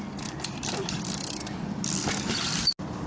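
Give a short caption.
Trials bike being hopped and balanced on benches and stone, with sharp knocks of tyres and frame landing, freewheel ratchet clicks and a few short squeaks from the brakes and tyres. The knocks come irregularly.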